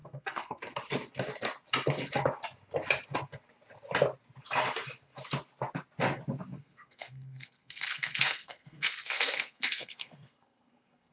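Plastic wrapping and foil hockey card packs crinkling and tearing in irregular bursts as a card box is opened and its packs handled, stopping near the end.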